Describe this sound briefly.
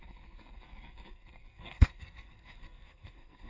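A baitcasting reel cranked steadily, a rough whirring, as a hooked largemouth bass is reeled in on a bent rod.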